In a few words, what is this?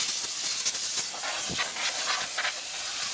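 spray nozzle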